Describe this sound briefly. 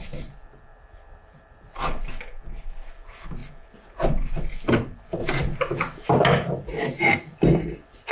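Hand work on wooden box parts at a wooden workbench: irregular sharp wood-on-wood knocks as pieces are set down and handled, with short stretches of scraping and rubbing between.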